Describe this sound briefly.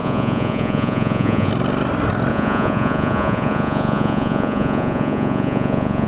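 All-terrain vehicle's engine running under load as it drives through tall grass.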